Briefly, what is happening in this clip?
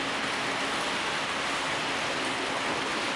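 Steady even hiss of room noise with a faint low hum running under it, unchanging throughout.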